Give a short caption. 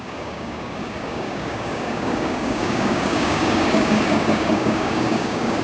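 JR Freight EF210 electric locomotive and its freight train passing through a station.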